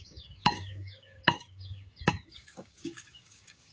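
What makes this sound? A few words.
axe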